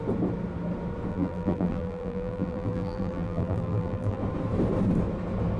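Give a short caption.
JR West 221 series train's MT64 traction motors growling under power as the train accelerates, heard from inside a motor car: a whine climbing steadily in pitch over a steady hum.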